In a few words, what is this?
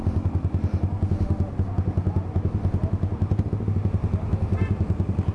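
motorcycle exhaust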